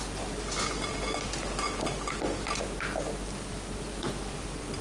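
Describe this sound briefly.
A spatula and wire whisk tapping and scraping against a glass mixing bowl as meringue is folded into sponge-cake batter, with soft squishes from the meringue.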